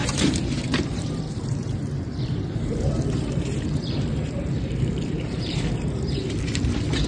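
Water running from a garden hose into a flooded plant pot, a steady low pouring and splashing into standing muddy water. A couple of short knocks about half a second in.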